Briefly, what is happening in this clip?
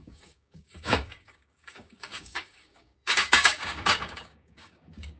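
Metal clanking, rattling and knocking as a steel plate and metal clamps are handled at a steel bench vise: clamps set and taken off, the plate shifted in the jaws. The sounds come in irregular clusters of sharp knocks with short quiet gaps.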